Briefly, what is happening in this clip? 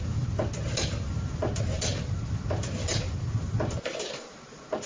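Hand air pump being worked to pressurise a plastic bottle.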